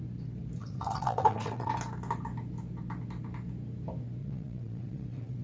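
Thick barbecue sauce being poured from a pitcher through a canning funnel into a glass canning jar: a stretch of liquid filling with small clicks about half a second in, then scattered soft drips and clicks, over a steady low hum.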